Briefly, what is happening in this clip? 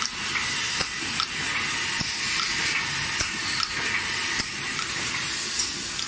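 Five-colour automatic tube screen printing machine running.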